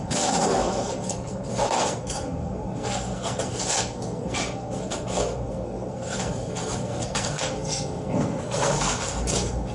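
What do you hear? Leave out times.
Handling noise from assembling PVC pipe and foam float tubes: scattered knocks, rubs and clatter as foam is slid onto the pipe and the frame is moved.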